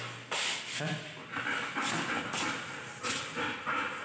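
A dog moving about on a laminate floor, making a string of short, irregular noises about every half second.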